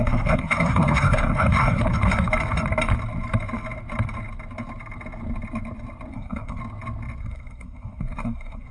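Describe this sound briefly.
Low, steady rush of wind and water heard from a camera mounted high on a small sailboat's mast.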